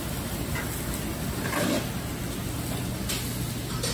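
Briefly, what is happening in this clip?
Steaks sizzling on a restaurant grill, a steady hiss.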